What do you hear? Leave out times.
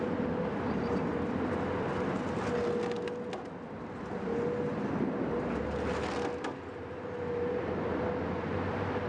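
Caterpillar 374 hydraulic excavator's diesel engine and hydraulics running steadily as it lifts and swings a demolition jaw attachment, with a constant whine through the engine noise.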